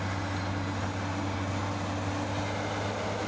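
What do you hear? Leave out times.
Tractor pulling a Schuitemaker self-loading forage wagon through cut grass.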